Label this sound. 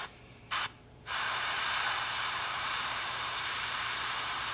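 airbrush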